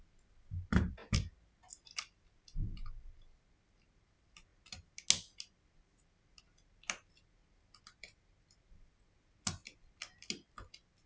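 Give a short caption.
Irregular small clicks and taps, with a few louder knocks among them, from hands working on the internals of an opened Redmi Note 9 Pro smartphone with a small screwdriver.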